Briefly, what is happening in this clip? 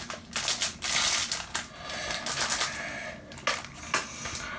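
Foil booster-pack wrapper of Pokémon cards crinkling as it is torn open.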